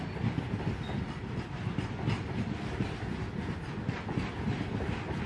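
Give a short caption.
Long freight train of covered goods wagons rolling past close by: a steady rumble with a rapid, continuous clatter of wheels over the rail joints.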